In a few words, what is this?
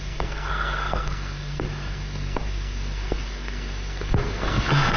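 footsteps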